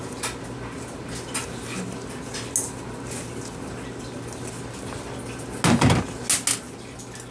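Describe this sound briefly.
Scattered light clicks of plastic beads dropping out of slime into a stainless steel mixing bowl.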